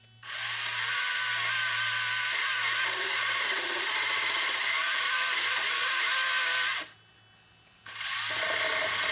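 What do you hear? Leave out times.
Cordless EGO trimmer powerhead driving a Ryobi pole saw head, its chain running and cutting into a fallen branch.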